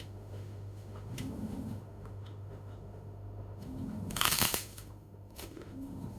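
Crisp kerupuk cracker bitten off and crunched, with one loud crackling crunch about four seconds in and a few smaller crunches from chewing around it.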